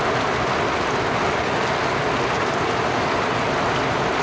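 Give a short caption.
Steady heavy rain falling on a packed-earth yard and pouring off the edge of a thatched roof.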